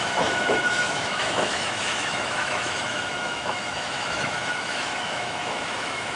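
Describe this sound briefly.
Toronto TTC T-1 subway train rolling slowly past, its wheels clicking irregularly over the rail joints.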